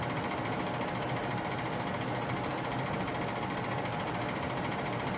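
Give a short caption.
A steady mechanical whir with a faint constant hum, unchanging throughout.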